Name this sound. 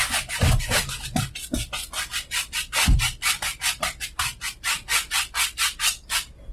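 paintbrush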